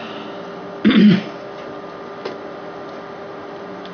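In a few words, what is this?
throat clearing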